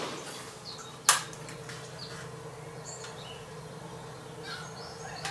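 Handling of a 3D-printed plastic fan bracket: one sharp click about a second in, with light small ticks and scrapes over a faint steady hum.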